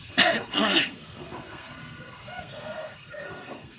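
A person coughs twice in quick succession, two short rough bursts close together.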